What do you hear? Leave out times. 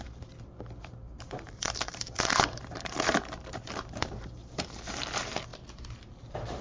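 Trading card pack wrappers being torn open and crinkled in irregular bursts, one after another.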